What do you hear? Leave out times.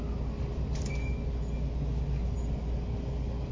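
Inside an electric commuter train: a steady low rumble and hum while it stands.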